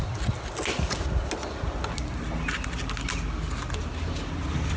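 Scattered light clicks and taps as a paint scraper pushes foam backer rod into the gap between vinyl siding and brick. The sharpest click comes about a second in and another past three seconds.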